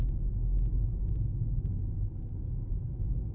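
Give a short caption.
Steady low rumble of a car's engine and tyres heard from inside the cabin while driving.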